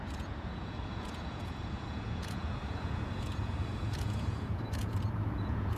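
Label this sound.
diesel locomotive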